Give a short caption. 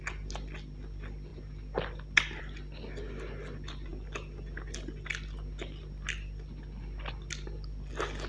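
Close-miked eating of chow mein noodles and fried chicken drumsticks: chewing, biting and crunching, with many wet mouth clicks throughout. Under it runs a steady low hum.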